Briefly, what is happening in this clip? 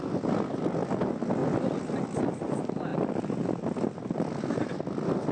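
Loud, steady driving noise of a car moving at speed, engine and road noise running unbroken.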